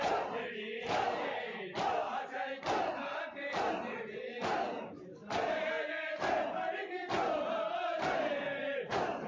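A crowd of men beating their chests in unison in matam: a sharp, loud slap a little more than once a second. Massed male voices chant between the strikes.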